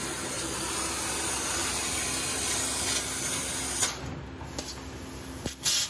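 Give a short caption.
Fiber laser cutting machine cutting sheet metal.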